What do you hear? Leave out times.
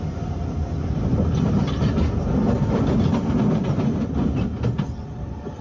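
Kawasaki C151 MRT train running on the line, with continuous wheel-on-rail rolling noise and a motor whine whose pitch glides up and down as the train changes speed.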